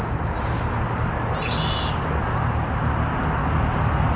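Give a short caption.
Outdoor bayou ambience: a low rumble of wind on the microphone under a steady, thin, high-pitched drone.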